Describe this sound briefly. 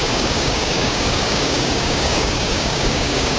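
Small stream cascading over rocks into a pool: a steady, unbroken rush of running water.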